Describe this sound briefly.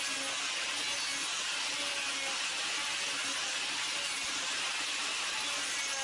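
Angle grinder with an extension-arm power-carving head running steadily and grinding into a wooden blank. The motor whine never stops, and the cutter rasps against the wood.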